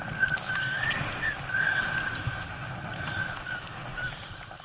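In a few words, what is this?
skiing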